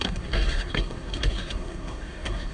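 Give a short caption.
Irregular clicks, taps and knocks of a freshly landed fish being handled with a towel and laid against a plastic kayak's deck, over a faint low rumble.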